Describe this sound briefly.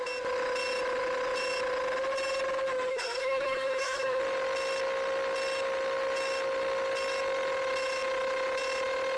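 Whine of a 7-inch FPV quadcopter's Emax Eco 2807 1300kv motors and propellers in steady cruising flight, heard from the onboard camera.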